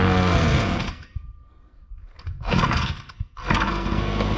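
Small engine of a KOSHIN EP-10P engine-powered sprayer being restarted with difficulty. It fires and revs up briefly, then dies, sputters again about two seconds in, and catches about three seconds in, running steadily.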